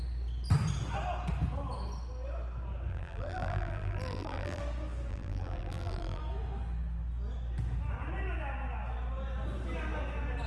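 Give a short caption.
Volleyball being hit in a rally.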